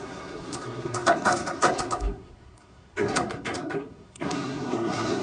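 Electric winch on a log-loading trailer running in short pulls, its hum cutting out and starting again abruptly twice, with a cluster of metal clanks from the chain and rigging about a second in.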